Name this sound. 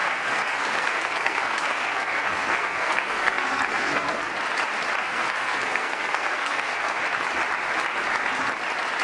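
applause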